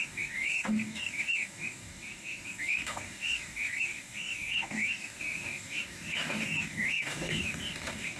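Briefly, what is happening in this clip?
Young peafowl chicks peeping in a continuous stream of short, rapid, high notes.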